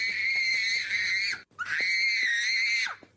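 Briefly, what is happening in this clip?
A young child screaming in a tantrum.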